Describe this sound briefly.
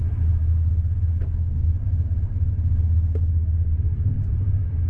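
Steady low rumble of a moving passenger train, heard from inside the carriage.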